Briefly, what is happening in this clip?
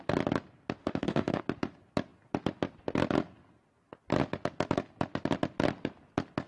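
Daytime fireworks.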